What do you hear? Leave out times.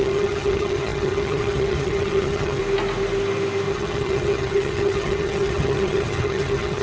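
Large vertical bandsaw running with a steady motor hum and blade whir.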